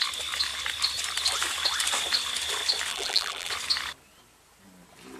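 African wild dogs giving rapid, high-pitched twittering chatter over a steady high whine. The sound cuts off abruptly about four seconds in. Splashing and growling from spotted hyenas fighting in water rises near the end.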